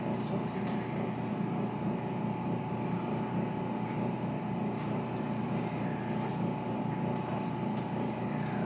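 Steady mechanical hum of room machinery, a low even noise with a constant high tone running through it.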